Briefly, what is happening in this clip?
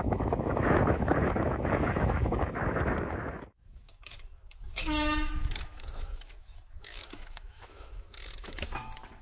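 Heavy wind buffeting the microphone.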